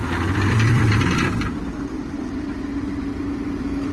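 Mahindra Thar 4x4's engine pulling under load as the vehicle climbs a loose dirt slope. It is loudest about a second in, then settles to a steady run.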